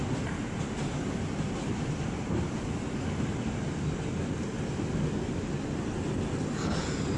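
Inside a New York City subway car running on elevated track: the steady rumble of the moving train. A brief knock comes about six and a half seconds in.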